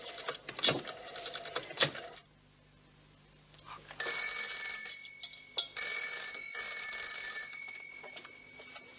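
Landline telephone ringing twice, starting about four seconds in, the second ring longer than the first.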